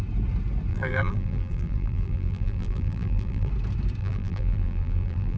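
Steady low rumble of a moving car heard inside its cabin, with a brief spoken word about half a second in.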